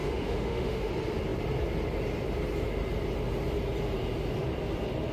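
Steady running noise of a metro train heard from inside the carriage: an even rumble with a faint hum.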